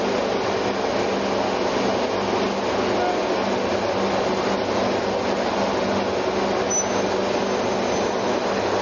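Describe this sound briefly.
Pair of NZR EF class electric locomotives running with a steady electrical hum and blower noise as they move slowly off, over a steady hiss of rain.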